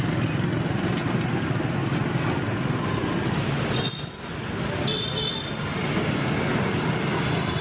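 Busy city street traffic, mostly motorbikes and cars, making a steady low rumble. There are a few short high beeps about halfway through.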